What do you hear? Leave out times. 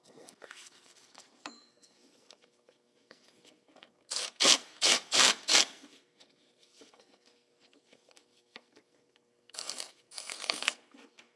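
Milwaukee cordless ratchet backing out the power steering pump's 12 mm bolts. It runs in several short bursts.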